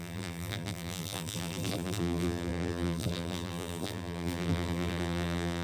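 Steady low hum of a car engine running, with scattered sharp clicks and knocks on top, the loudest about two and a half seconds in.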